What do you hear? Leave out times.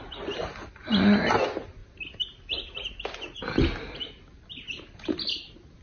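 A brood of five- to six-day-old chicks peeping: many short, high cheeps in quick succession, with a few soft knocks or rustles in between.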